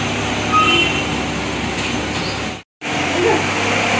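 Steady rain falling, an even hiss. It cuts out for a split second about two and a half seconds in and then carries on.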